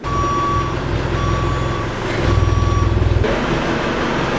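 A vehicle's reverse alarm beeps three times, about once a second, over the low rumble of its engine running. The rumble drops away after about three and a half seconds.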